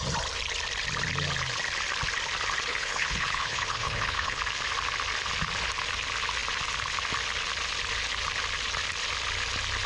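Hot oil sizzling and crackling hard in a wok as paste-coated paddy-field rats are dropped in to fry; the sizzle starts all at once and holds steady.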